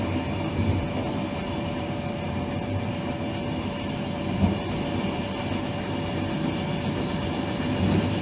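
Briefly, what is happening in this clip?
Running noise of an electric train heard from inside the train, a steady hum with scattered brief knocks from the wheels on the track.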